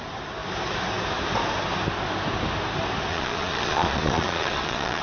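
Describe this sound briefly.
Wind buffeting the microphone over the steady rush of sea water churned up by a small pilot boat running alongside the ship's hull.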